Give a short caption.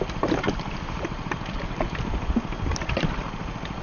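Water movement: irregular sloshing swishes and scattered sharp clicks and knocks.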